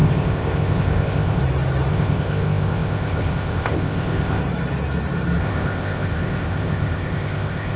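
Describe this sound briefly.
Kominato Railway diesel railcar pulling away, its engine a steady low drone that slowly fades as the car draws off.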